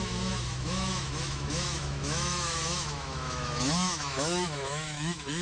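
Several kids' mini dirt bikes ridden along a dirt trail, their small engines revving up and down over and over as the riders work the throttle, one bike close by and others following. The revs rise and fall in quicker bursts over the second half.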